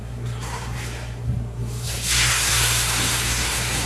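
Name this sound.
frying batter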